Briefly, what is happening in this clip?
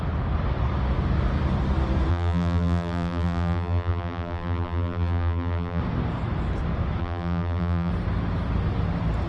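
Steady low rumble of urban outdoor background noise, like distant street traffic, without a break.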